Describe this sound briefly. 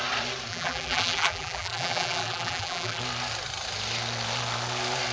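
Small 4x4 off-roader's engine revving up and down as it drives a bumpy dirt course, the revs rising and falling several times.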